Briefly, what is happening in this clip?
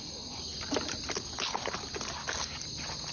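Steady chorus of insects trilling.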